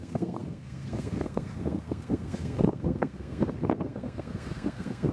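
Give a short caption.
Strong wind buffeting the microphone in gusts, over the W12 engine of a Bentley Continental GTC revving as the all-wheel-drive car slides through snow doing donuts.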